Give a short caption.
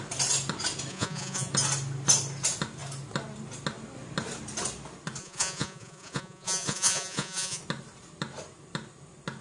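Scattered sharp clicks and clatter.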